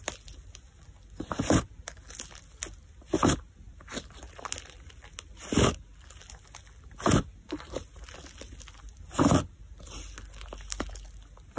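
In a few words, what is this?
slime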